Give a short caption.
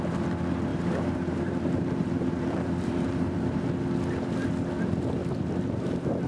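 Steady hum of the camera launch's motor running alongside a rowing eight, with wind on the microphone and the rush and splash of water from the oars.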